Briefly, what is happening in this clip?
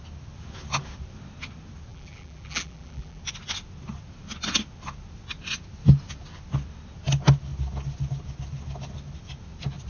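Screwdriver working the float bowl screws of a Mikuni BS34 carburettor.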